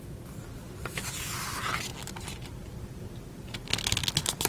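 Page of a picture book being turned: a soft paper swish about a second in, then a few light rustles and taps near the end as the page settles.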